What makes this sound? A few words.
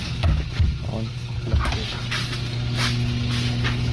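car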